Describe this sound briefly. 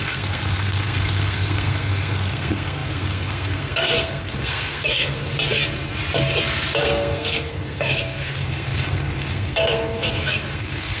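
Shiitake mushroom slices frying in a wok with a steady sizzling hiss over a low hum.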